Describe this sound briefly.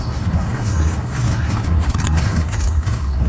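Hoofbeats of a ridden horse moving on a sand arena.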